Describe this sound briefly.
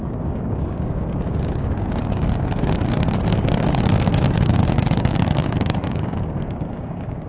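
Launch noise of Space Shuttle Atlantis heard from the spectator sites miles from the pad: a deep rumble full of sharp crackling from the solid rocket boosters.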